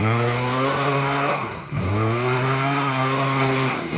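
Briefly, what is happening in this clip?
JCB 3DX backhoe loader's diesel engine revving over and over while working.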